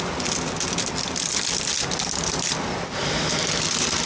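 Clear plastic sheeting crinkling and crackling as it is handled and pulled into place, in two spells of dense crackles, the louder one from a little past a second in.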